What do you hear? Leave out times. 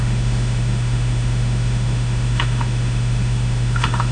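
Typing on a Cooler Master MasterKeys Pro L mechanical keyboard with linear Cherry MX Red switches and thin ABS keycaps. A few isolated key presses come first.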